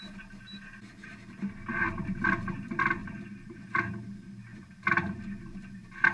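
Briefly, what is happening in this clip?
Water rushing along the hull of a small sailboat under way.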